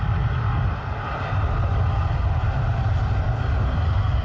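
Jet engines of a widebody airliner at high power on its takeoff run: a loud, steady noise with a heavy deep rumble underneath.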